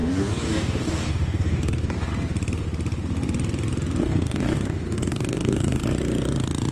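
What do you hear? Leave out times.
Dirt bike engine running under way, its pitch rising and falling with the throttle.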